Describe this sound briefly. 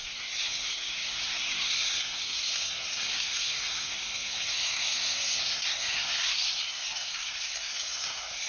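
Pork roast sizzling as it sears in a cast-iron Dutch oven over a campfire: a steady frying hiss, with a couple of sharp pops.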